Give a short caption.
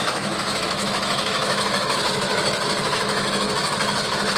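Tractor engine running steadily under load, with the reciprocating cutter bar of a tractor-mounted reaper working as it cuts a standing green fodder crop.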